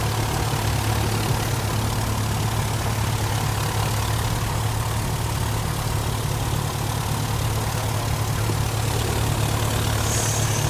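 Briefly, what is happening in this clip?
Light single-engine airplane's piston engine and propeller running at low power while taxiing, a steady low drone heard from inside the cabin.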